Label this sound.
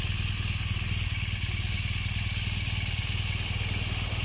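motorcycle engine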